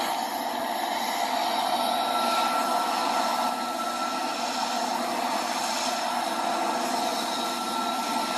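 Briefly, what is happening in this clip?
HO scale model freight train of covered hopper cars rolling past on the track, a steady whirring of small metal wheels on the rails with a thin whine held over it.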